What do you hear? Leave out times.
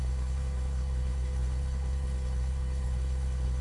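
A steady, unchanging low hum with no other events, like an electrical mains hum.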